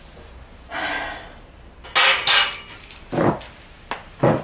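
A breathy exhale, then a few short, sharp scrapes and knocks, two close together and then two more about a second apart.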